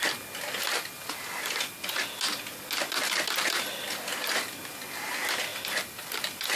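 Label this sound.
electric motor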